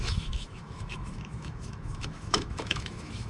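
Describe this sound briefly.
A rubber engine vent hose, its clamp and a pair of pliers being handled.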